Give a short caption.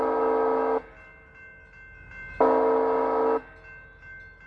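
Locomotive air horn sounding the grade-crossing signal for an approaching train.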